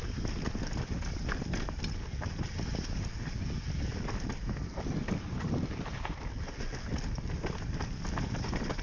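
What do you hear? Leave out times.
Mountain bike riding fast down a dirt forest trail: a steady low rumble of tyres and wind on the microphone, with the bike clattering and knocking over every bump.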